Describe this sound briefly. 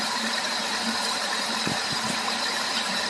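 A steady mechanical hum.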